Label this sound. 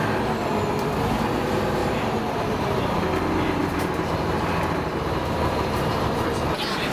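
siren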